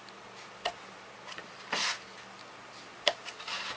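A few light clicks and taps from a clear stamp on its acrylic block being pressed onto paper and handled at an ink pad. There is a short scuff about halfway through and a little cluster of taps near the end.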